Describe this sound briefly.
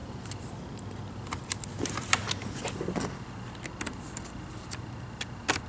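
Plastic retaining clips of an HP Chromebook 14 G4 keyboard deck clicking and popping loose as a hobby knife pries along the seam: scattered sharp clicks in small clusters.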